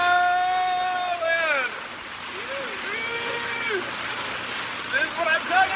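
Men's voices whooping in the rain: one long held shout for about two seconds that drops in pitch as it ends, a shorter held call a second later, then excited voices near the end, over a steady rush of rain and boat noise.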